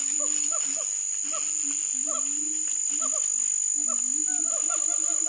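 Tropical forest ambience: a steady high-pitched insect drone, with a run of short, low repeated calls from an animal.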